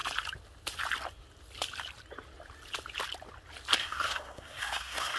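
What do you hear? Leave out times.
Footsteps squelching and splashing through a waterlogged, muddy trail, with dogs running through the wet grass and puddles.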